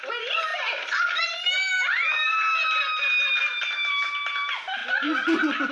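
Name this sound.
child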